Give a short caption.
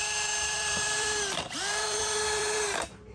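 Brushed cordless Milwaukee drill/driver running free with no load, a steady high whine.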